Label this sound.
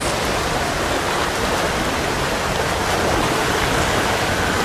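flowing water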